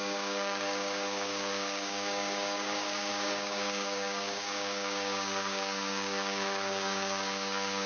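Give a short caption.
Small electric motor and propeller of a home-made RC air sled running at a steady speed, giving an even buzzing hum with a hiss of air.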